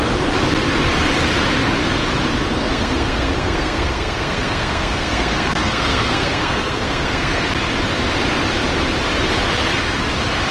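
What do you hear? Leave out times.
RS-25 liquid-hydrogen/liquid-oxygen rocket engine firing continuously on a test stand.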